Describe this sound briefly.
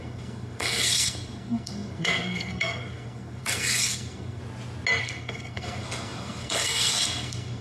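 A metal cake spatula clinks and scrapes against a steel bowl and an aluminium cake turntable while whipped cream is spread: a handful of sharp metallic ticks and three short scrapes over a steady low hum.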